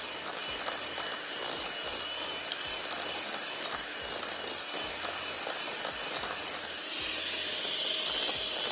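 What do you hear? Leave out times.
Electric hand mixer running, its twin beaters creaming butter and sugar for cookie dough in a glass bowl. A steady high motor whine, rising slightly in pitch, runs over a fast ticking rattle, and the sound grows louder as it goes on.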